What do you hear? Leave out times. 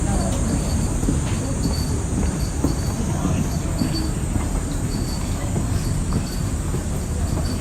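Cicadas droning in the summer trees: a steady, high-pitched buzz, over a low rumble.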